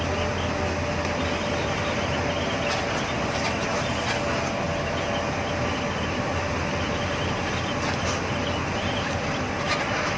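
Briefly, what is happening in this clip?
Steady cabin drone of an intercity bus on the move: engine and tyre rumble.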